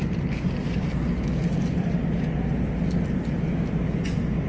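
Steady low rumble of supermarket background noise at a refrigerated meat case, with a faint click about four seconds in.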